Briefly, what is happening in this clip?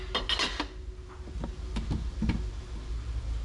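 Lengths of 3×3 cm aluminium extrusion clinking and knocking together as they are handled.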